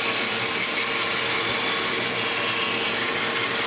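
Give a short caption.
Bandsaw running steadily with a constant hum, its blade cutting through a dry apple-wood spoon blank as it is fed.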